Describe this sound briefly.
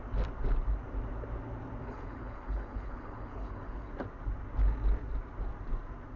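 Rover 45's engine and road noise heard from inside the cabin.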